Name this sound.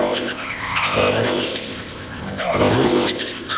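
car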